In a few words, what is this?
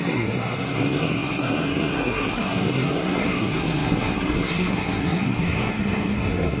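jet aircraft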